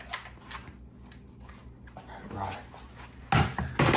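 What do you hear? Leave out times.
Firearms being handled: scattered light clicks and clacks of metal and polymer gun parts.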